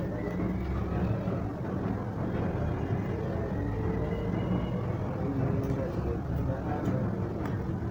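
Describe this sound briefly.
A steady low rumble of background noise, with a few faint ticks.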